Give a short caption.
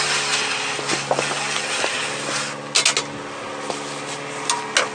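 A sawmill's engine runs at a steady speed.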